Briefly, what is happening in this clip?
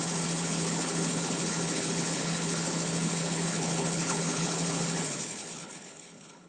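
Wall-mounted air conditioner running with a steady hum and rush of air, along with the whir of a small fan-driven shaft and gears spinning a little generator.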